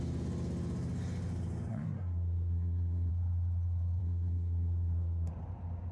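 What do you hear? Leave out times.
Built 390 cubic-inch Ford V8 with headers and dual four-barrel carburetors, heard from inside the car, running with a deep steady rumble at low speed.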